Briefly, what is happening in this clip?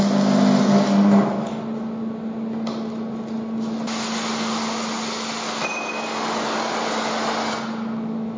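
MIG welder running beads on a steel boat stand: several bursts of crackling, buzzing arc.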